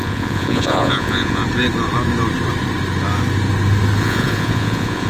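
Car engine and road noise heard inside the cabin of a moving car, a steady low drone.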